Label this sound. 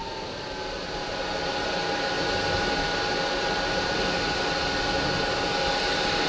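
welding arc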